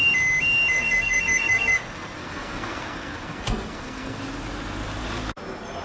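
Two-tone siren switching between a lower and a higher note, slowly at first and then rapidly, for about two seconds. Then steady street noise with a single knock and a faint low vehicle hum.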